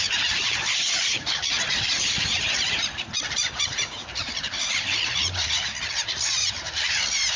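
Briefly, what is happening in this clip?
A large flock of gulls calling all at once, many high squealing cries overlapping without a break as the birds crowd in for bread.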